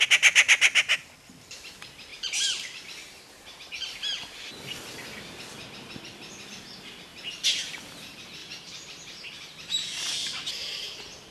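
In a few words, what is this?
bird and bats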